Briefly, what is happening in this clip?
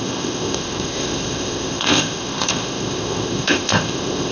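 A few light clicks and taps of small objects being handled and set down.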